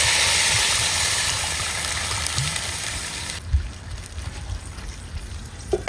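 Food sizzling as it fries in hot oil in a pan, the hiss fading gradually and then breaking off abruptly a little past halfway. After that it is quieter, with a low knock and, near the end, one sharp clink, the loudest sound.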